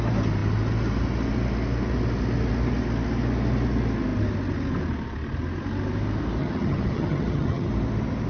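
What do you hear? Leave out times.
Fermec 860 backhoe loader's turbo diesel engine idling.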